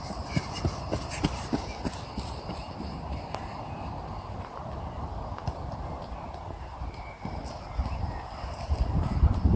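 Wind rumbling on a phone microphone over grass, with soft thuds of running feet and touches on a football, about three a second early on; the wind grows louder near the end.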